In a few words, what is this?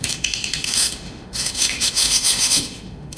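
clicks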